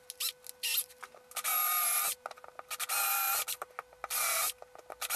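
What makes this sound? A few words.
power drill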